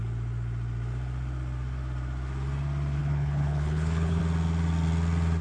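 Jeep engine running steadily, its speed rising a little in a couple of steps, then cutting off abruptly near the end.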